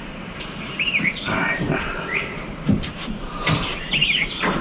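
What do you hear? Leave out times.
Songbirds chirping in short calls, over a steady high-pitched tone, with a few light knocks from wood-framing work.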